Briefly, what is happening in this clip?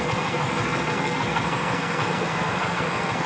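Single-cylinder horizontal diesel engine of a công nông farm tractor running steadily as it drives, a fast, even chugging.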